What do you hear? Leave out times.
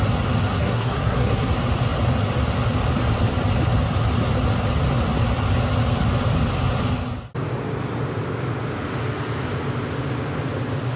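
Heat Wagon 1800B direct-fired gas heater running at full fire: its blower fan and burner flame make a loud, steady rushing noise with a deep rumble.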